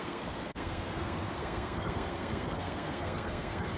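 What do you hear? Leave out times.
Mountain river rushing over rocks and small waterfalls.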